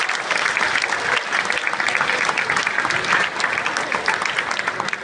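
Audience applauding: many hands clapping densely, thinning to a few scattered claps near the end.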